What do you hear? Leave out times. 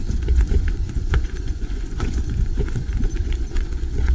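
Mountain bike rattling and clattering over a steep, rough, rocky descent, a heavy low rumble under many small knocks.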